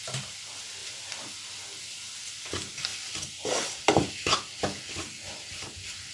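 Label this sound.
spatula stirring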